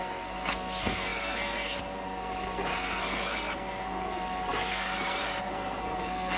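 Carpet extractor working a stain: a steady motor whine, with a hiss of spray and suction that comes and goes about every two seconds as the wand is worked over the carpet.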